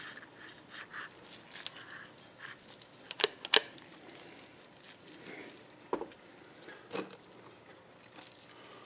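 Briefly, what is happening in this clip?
Light handling noise from a power steering gearbox's metal valve housing and input shaft being turned over in gloved hands for a test fit: a few scattered sharp clicks and taps of metal on metal, with soft rustling between.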